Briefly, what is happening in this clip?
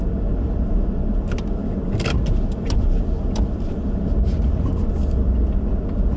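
A car being driven, with a steady low rumble of engine and road noise.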